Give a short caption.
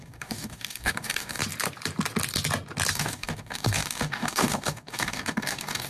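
Crinkly foil-lined plastic snack-bag-style album pouches being torn open and handled, in repeated bursts of rustling and tearing with short pauses between them.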